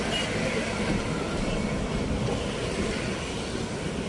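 Road traffic rumbling past close by: a large bus and motor scooters overtaking, with engine and tyre noise in a steady, dense rumble.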